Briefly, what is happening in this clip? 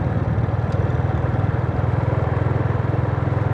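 Motor vehicle engine running steadily while travelling along a road: a low, rapidly pulsing drone with a few faint clicks.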